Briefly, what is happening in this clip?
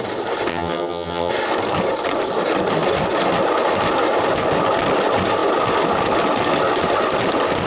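Gas-fired live-steam Mamod 0-4-2 garden-railway locomotive running, heard close up from on board.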